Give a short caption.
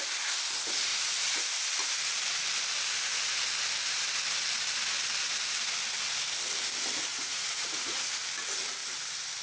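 Malabar spinach, potato, ridge gourd and dried kachki fish sizzling in hot oil in a karahi while a metal spatula stirs and scrapes them, with scattered short knocks of the spatula against the pan. The vegetables are nearly done being fried down with spices (koshano).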